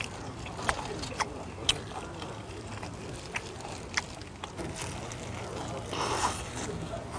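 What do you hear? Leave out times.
Close-up chewing and biting of soy-glazed fried chicken.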